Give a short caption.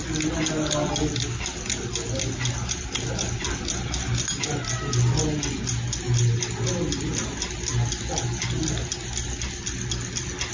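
Ingersoll Radiolite pocket watch ticking faintly with its back open on the movement, the escapement beating in a rapid, even rhythm.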